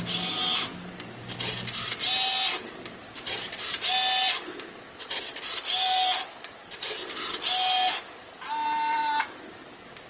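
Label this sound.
film camera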